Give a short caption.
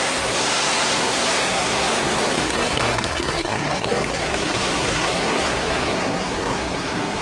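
Twin jet engines of an F/A-18 fighter running at full power on a carrier's steam catapult, a loud steady roar.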